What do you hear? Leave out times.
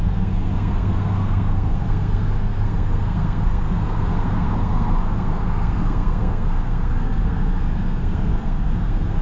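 A tractor engine running steadily and loudly, with a deep, even hum that holds the same pitch throughout.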